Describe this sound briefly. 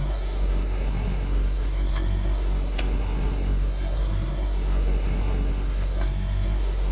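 Steady electrical mains hum at about 50 Hz, with a handful of single computer-keyboard key clicks scattered through it as digits are typed.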